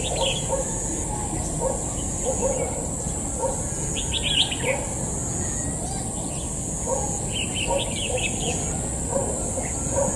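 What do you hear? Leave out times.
Red-whiskered bulbuls calling.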